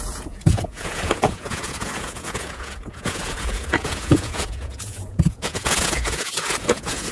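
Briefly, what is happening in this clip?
Light metal clinks of Mahle connecting-rod bearing shells and a rod cap being handled and set down, here and there, with paper towel rustling as the parts are wiped clean.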